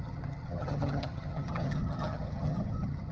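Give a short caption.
Skid steer loader's engine running steadily while split firewood tumbles from its tipped bucket onto a pile.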